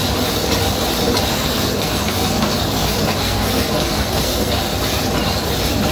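A water buffalo being milked by hand: streams of milk squirting into a steel bucket, a steady noisy sound with a faint stroke at each squeeze.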